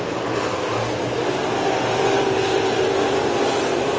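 Dirt-track sportsman race cars running at speed around the oval, a continuous engine note that swells a little about two seconds in as the cars come closer.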